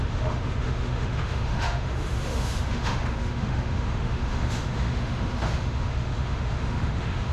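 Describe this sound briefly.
A steady low mechanical drone throughout, with scattered knocks and clunks from handling a concert grand piano as its legs and lyre are taken off.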